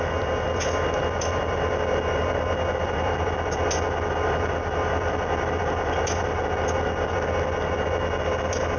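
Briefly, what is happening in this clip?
Diesel locomotive running at idle, a steady low drone with a held hum, broken by a few faint sharp clicks.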